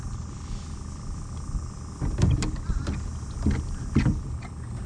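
Steady hum of an electric trolling motor, with several sudden splashes about halfway through as a hooked fish thrashes at the surface beside the boat.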